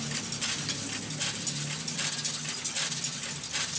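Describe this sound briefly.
Homemade motor-driven mulch-film hole-punching machine running: a rapid, even metallic clicking and clatter from its chain, sprockets and punch mechanism, with the plastic film rustling as it feeds through.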